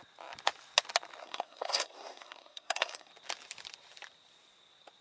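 Plastic food packaging from a Lunchable meal kit crinkling and crackling as it is handled, in quick irregular clicks for about four seconds, then it stops.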